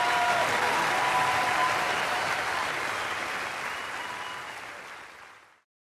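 Audience applauding, steadily fading out to silence near the end.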